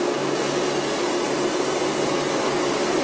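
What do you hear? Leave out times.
Several small model-aircraft engines on a large radio-controlled model of the Hughes H-4 Hercules flying boat running together at a steady idle, a continuous buzzing drone.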